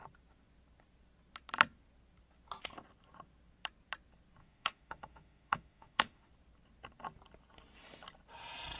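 Small, irregular metallic clicks and scrapes of a dimple pick and tension tool working the spool pins inside a Mottura Champions C43 Plus euro cylinder, with one louder click about one and a half seconds in. Near the end there is a soft rush of noise lasting about a second.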